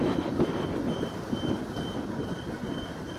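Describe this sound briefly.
Honda Unicorn motorcycle riding at low speed, engine and road noise underneath.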